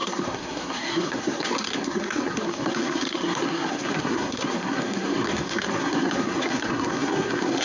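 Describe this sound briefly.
Bicycle rolling along a paved road: a steady tyre and road noise with frequent rattles and clicks from the bike.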